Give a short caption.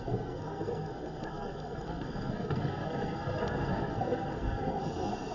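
Muffled underwater ambience picked up through a camera housing.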